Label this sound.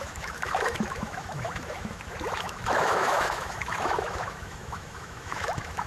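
fish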